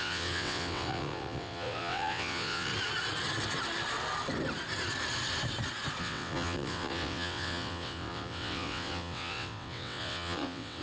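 Radio-controlled monster trucks racing on dirt: their electric motors whine and rise and fall in pitch as the throttle comes on and off, over tyre and drivetrain noise. A few sharp thumps come between about three and a half and six and a half seconds in, as the trucks hit the ramps and obstacles.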